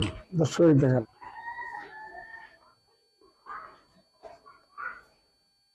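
A person's voice speaks briefly and loudly at the start. Then a rooster crows faintly in the distance for about a second, followed by a few faint short sounds.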